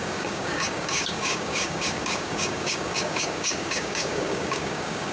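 Small paintbrush working ink onto the side of a plastic model boxcar: faint, quick scratchy strokes at about three a second, stopping about a second before the end.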